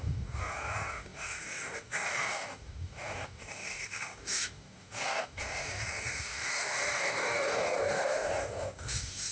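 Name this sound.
pen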